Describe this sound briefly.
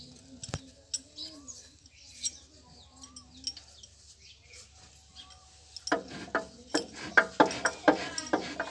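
Metal tools and parts clicking and clinking against the crown wheel and differential housing of a tractor rear axle as they are worked by hand. The taps are irregular.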